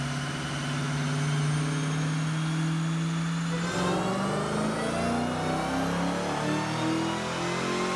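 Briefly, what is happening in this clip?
Dodge V8 muscle cars run on a chassis dynamometer.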